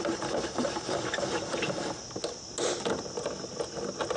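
Socket ratchet clicking irregularly as small 8 mm air-box bolts are backed out, with one sharper click a little past halfway.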